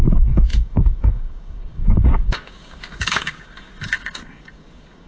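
Handling noise from a camera being picked up and moved: several dull thumps and sharp knocks, then a brief rustling clatter about three seconds in.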